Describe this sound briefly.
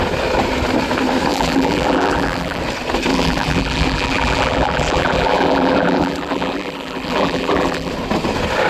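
Mountain bike descending a rocky dirt singletrack: wind rumbling on the handlebar-mounted camera's microphone and the tyres rolling over dirt and stones.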